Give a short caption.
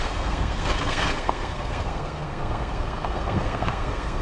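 A car driving along a road: a steady low rumble of tyres and engine, mixed with wind buffeting the microphone.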